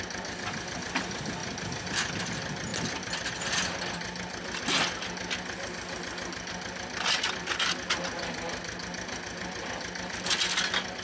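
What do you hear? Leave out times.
Homemade forestry tractor's diesel engine running steadily, powering a hydraulic log-loading crane. Several short knocks and clunks of logs and the grapple landing on the trailer's load stand out.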